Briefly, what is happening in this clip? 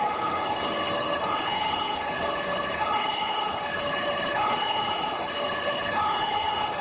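RC model fire truck's sound module playing a German two-tone siren, alternating between two pitches.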